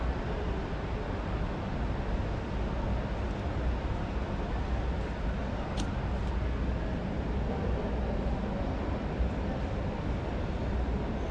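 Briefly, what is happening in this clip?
Steady background hubbub of a busy indoor exhibition hall: indistinct crowd noise over a constant low rumble.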